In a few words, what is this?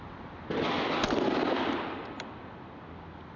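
pistol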